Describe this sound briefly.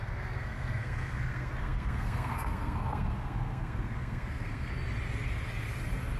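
Steady low engine and road hum of a car driving slowly along a city street, with other traffic swelling past a few times.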